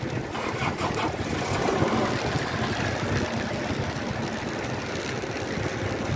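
Steady wind and road noise from riding a road bicycle along a wet street: wind buffeting the microphone over the hiss of the tyres on damp asphalt.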